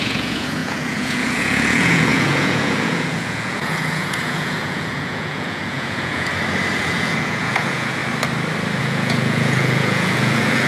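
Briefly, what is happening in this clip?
Road traffic running past, a steady wash of engines and tyres that swells and eases as vehicles go by.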